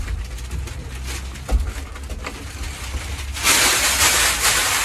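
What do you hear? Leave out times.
Hands rubbing and pressing foil-faced sound-deadening sheet onto a van's steel side panel: scattered rustles and light taps.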